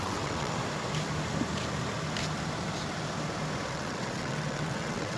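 Steady low engine hum under an even hiss, with a few faint clicks.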